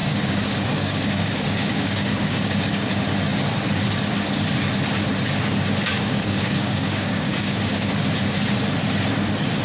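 Chopped shallots and garlic frying in a little oil in a non-stick wok: a steady sizzle as they are stirred, with a steady low hum beneath. A single sharp tap about five and a half seconds in.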